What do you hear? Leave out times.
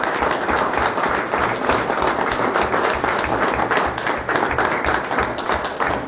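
Audience applauding.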